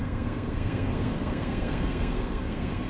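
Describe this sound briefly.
CSX intermodal freight train's double-stack container and trailer cars rolling past at speed: a steady rumble of steel wheels on rail, with scattered sharp clicks and clanks and a faint steady high whine.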